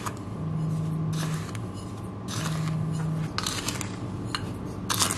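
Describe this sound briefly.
Powdered sweetener being tipped from a small glass bowl into a mixing bowl of dry ingredients.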